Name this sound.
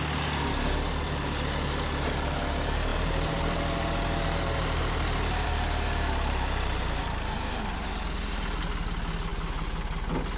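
tractor engine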